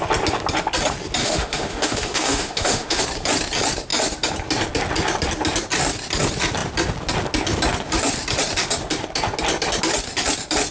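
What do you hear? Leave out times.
Wire balloon whisk beating thin porridge in a stainless steel saucepan: a fast, even clatter of the wires against the pan, with the liquid sloshing.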